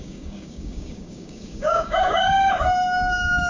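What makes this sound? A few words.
rooster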